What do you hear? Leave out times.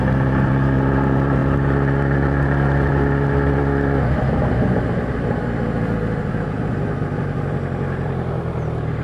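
Kawasaki Z1000 inline-four motorcycle engine running under way.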